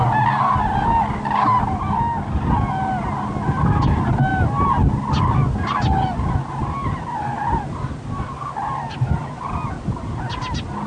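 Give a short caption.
A large flock of common cranes calling in flight, many birds at once, their calls overlapping without a break. A faint steady low hum runs underneath.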